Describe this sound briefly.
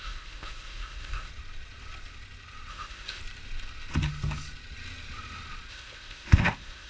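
Yamaha Ténéré 700's parallel-twin engine running at low speed along a rough trail, with knocks and clatter from the bike over the ground.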